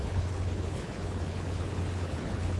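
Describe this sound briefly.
Heavy rain falling steadily on wet paving and open water, a continuous hiss, with a low fluttering rumble underneath.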